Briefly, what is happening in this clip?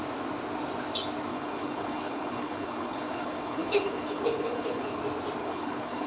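A steady hum with hiss, like a running fan or air conditioner.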